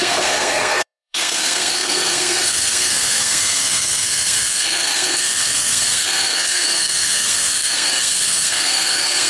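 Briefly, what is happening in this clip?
Handheld electric marble cutter, a circular saw with a stone blade, running steadily as it wet-cuts along the edge of a marble slab with water fed onto the blade: a high whine over a grinding hiss.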